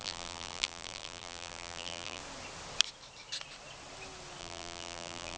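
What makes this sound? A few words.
cat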